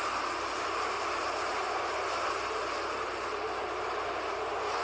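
Strong hurricane wind blowing steadily through trees, a loud, unbroken rush with no gaps or separate gusts.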